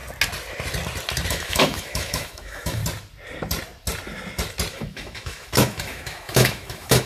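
Sharp knocks and clatter of a person climbing and moving on the wooden plank floor of a plywood bunker, a few scattered hits with the two loudest about five and a half and six and a half seconds in.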